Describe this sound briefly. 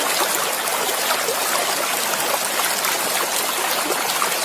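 Running water in a stream, babbling steadily without a break.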